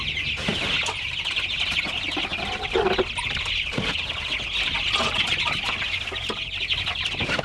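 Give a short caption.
A brooder full of Red Ranger broiler chicks peeping nonstop in a dense, high chorus. Scattered knocks and rustles come from feeders being handled on the shavings.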